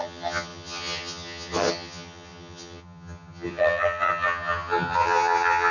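A few knocks, then about halfway through a woman bursts into laughter, a high-pitched laugh in quick rhythmic pulses that runs on to the end.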